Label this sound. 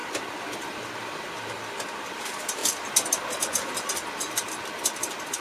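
clock parts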